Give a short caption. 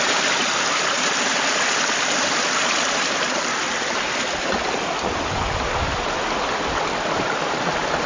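Small forest creek running and splashing over rocks close to the microphone, a steady rushing water sound.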